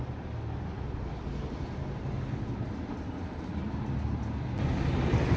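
Street traffic with a motor vehicle engine running, a steady low rumble that grows louder about four and a half seconds in. A single thump comes right at the start.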